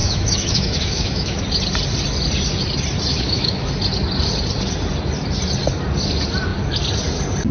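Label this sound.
birds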